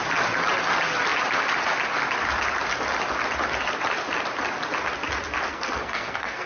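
Audience applauding: many hands clapping in a dense patter that tapers off near the end.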